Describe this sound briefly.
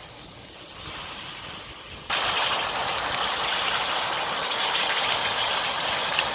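Water pouring into a metal wok over duck pieces.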